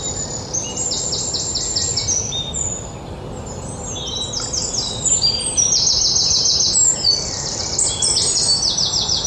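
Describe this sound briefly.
Forest birds calling.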